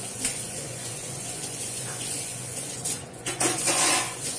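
Water running into a kitchen sink, with a steel plate clattering against it a few times near the end.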